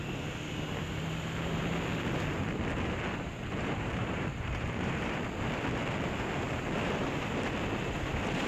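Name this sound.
wind noise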